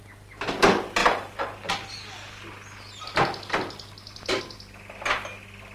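Kitchen clatter of a wall cupboard door and a metal saucepan being handled and set down on the stove: a string of separate sharp knocks and clunks over a steady low hum.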